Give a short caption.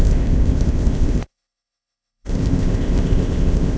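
Car driving on a snow-packed road, heard from inside the cabin: a steady low rumble of engine and tyres.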